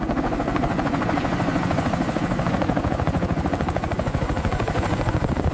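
Military helicopter flying low and close overhead: a rapid, even rotor chop over a steady low rumble, starting suddenly.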